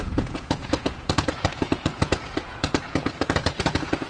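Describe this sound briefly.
A 194-shot consumer fireworks cake firing in quick succession: a steady stream of pops and bangs.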